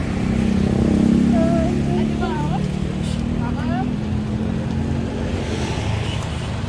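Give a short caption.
Street ambience of a roadside market.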